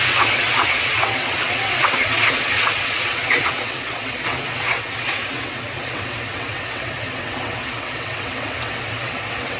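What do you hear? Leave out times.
Coriander-leaf and green-chilli paste sizzling in hot oil in a metal karahi.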